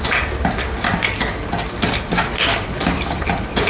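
Fingers and a piece of flatbread scraping and tapping on a stainless steel divided tray while scooping up food: a string of small irregular clicks and scrapes, the sharpest about two and a half seconds in.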